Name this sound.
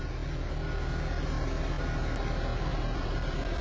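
transporter engine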